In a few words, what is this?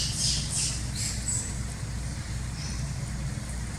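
animal chirps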